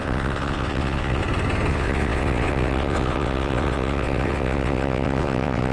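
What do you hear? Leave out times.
John Deere 5065E tractor's three-cylinder diesel engine idling steadily just after a start, purring.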